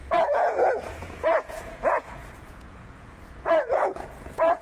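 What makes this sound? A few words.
dog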